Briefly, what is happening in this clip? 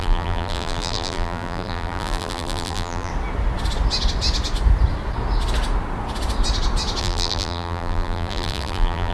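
Wild birds chirping and calling.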